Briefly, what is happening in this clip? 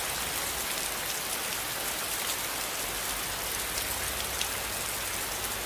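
A steady rain-like hiss with faint scattered ticks and a low hum underneath.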